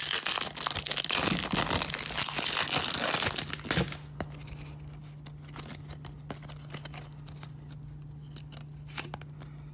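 A 1994 Topps baseball-card wax pack being torn open, its wrapper crackling and crinkling loudly for about four and a half seconds. Then only faint, scattered clicks of the cards being flipped through by hand.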